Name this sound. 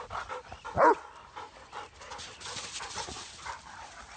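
dog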